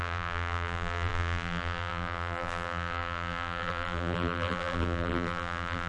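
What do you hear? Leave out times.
Wolf Warrior electric scooter's dual electric motors whining at speed, the pitch creeping up slightly.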